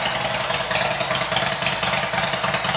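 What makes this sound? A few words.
motorcycle engine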